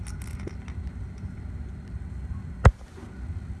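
Handling noise: a low steady rumble with a few faint ticks, then one sharp click a little before the three-second mark.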